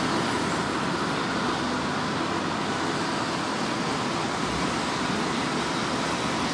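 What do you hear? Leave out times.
Strong wind rushing steadily during a storm.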